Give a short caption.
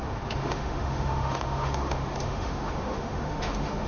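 Close-up crunching and chewing of crisp raw vegetables and fresh herb leaves.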